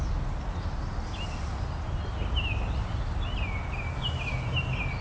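Canada goose goslings peeping: short, high calls, each dipping slightly in pitch, starting about a second in and coming more often toward the end, over a low steady rumble.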